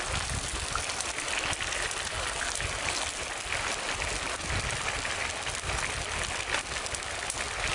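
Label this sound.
frying oil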